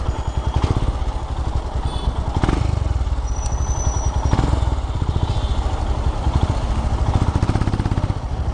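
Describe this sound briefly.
Motorcycle engine running steadily while riding along, a continuous low drone with no pauses.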